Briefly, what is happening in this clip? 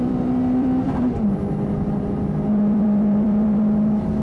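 Lotus Elise Type R's four-cylinder engine heard from inside the cabin, held at high revs on track and slowly climbing.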